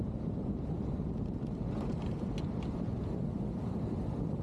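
Steady rumble of a vehicle on the move, engine and road noise mixed with wind buffeting the microphone.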